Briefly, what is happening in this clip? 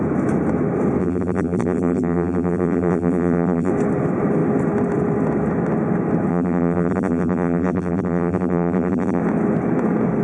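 Airbus A321 jet engines heard from inside the cabin over the wing, running steadily at taxi power as the airliner rolls along the taxiway after landing, with a steady hum.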